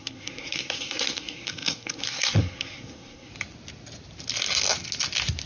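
Duct tape being peeled and pressed around a hand, crackling and crinkling in short irregular bursts. There is one thump about two seconds in.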